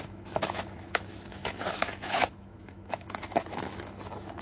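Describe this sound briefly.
Paper gift wrap and cardboard packaging being torn and crumpled by hand: irregular sharp rips and crinkles.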